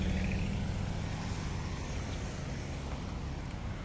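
Steady road-traffic noise at a street intersection, with a continuous low vehicle rumble.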